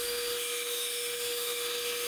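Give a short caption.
Power saw cutting wood in several short runs, each starting abruptly and winding down with a falling whine.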